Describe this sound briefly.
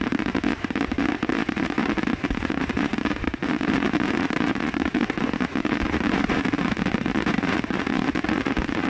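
Daytime aerial fireworks going off in a dense, rapid barrage of bangs and crackling, with shells bursting into colored smoke.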